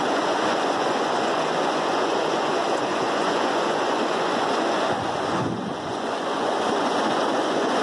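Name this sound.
river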